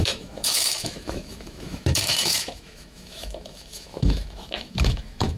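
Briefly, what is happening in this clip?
Clothes being handled and taken off hangers: fabric rustling and crumpling.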